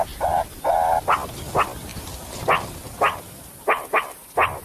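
Meerkats giving alarm calls at an approaching ground predator. A couple of drawn-out calls come first, then short sharp barks repeat about twice a second, the call meerkats use as the predator gets close.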